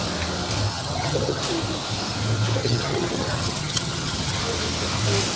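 A dove cooing faintly: short low coos repeated every two to three seconds, with a few faint clicks between them.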